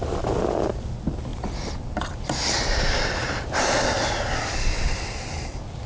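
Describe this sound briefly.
Several short, close puffs of breath and handling noise while a largemouth bass is held by the lip and unhooked with pliers.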